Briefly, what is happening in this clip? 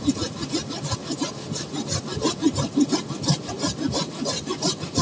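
Hand saw cutting through a bamboo stem, a faint, steady rhythm of quick back-and-forth strokes.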